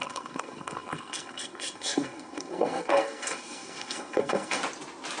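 Light clinks and knocks of tableware and an aluminium beer can on a dining table, with one sharper knock a little over two and a half seconds in.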